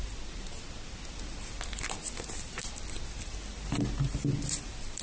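Light handling noises: a few small clicks from about one and a half seconds in, then soft knocks of a spoon and small bottles against a glass bowl and countertop, the clearest near the end.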